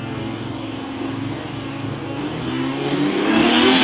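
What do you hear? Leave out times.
Diesel drag-race pickup trucks running at the line.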